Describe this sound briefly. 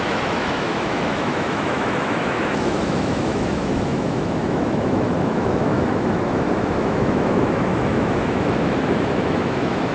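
Ocean surf breaking on a sandy beach: a steady rush of noise that swells and eases a couple of times.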